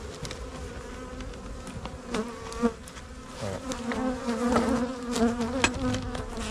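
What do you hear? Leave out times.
Honey bees buzzing around an open hive, a wavering hum with scattered clicks and knocks.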